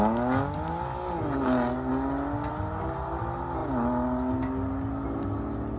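A petrol car engine accelerating hard from a standing launch, its revs climbing and then dropping sharply at two upshifts, about one and a half and three and a half seconds in.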